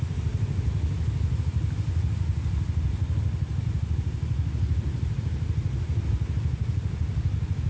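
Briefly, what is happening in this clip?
Steady low rumble of idling motorcycles and road traffic.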